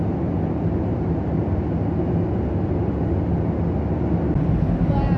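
Airliner cabin noise in cruise: the steady, low rush of the turbofan engines and airflow over the fuselage, with a steady low hum under it.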